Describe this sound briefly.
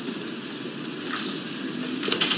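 Courtroom room noise during a pause in speech, a steady low murmur with a few faint short sounds scattered through it.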